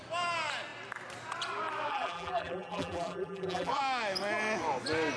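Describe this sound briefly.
Basketball game sounds on a hardwood court: the ball bouncing and short knocks.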